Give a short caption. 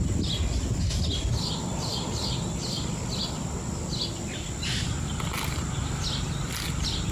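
Small birds chirping in short, high calls again and again, over a steady high-pitched whine.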